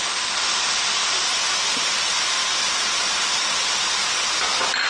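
Ground beef, onions and jalapeños sizzling in a hot pot: a steady, even hiss. A couple of sharp knocks near the end.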